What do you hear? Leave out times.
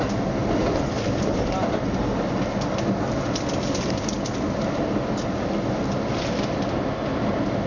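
Keihan limited express electric train running on the line, heard from the driver's cab. A steady rumble of wheels on rail, with occasional light clicks over the track.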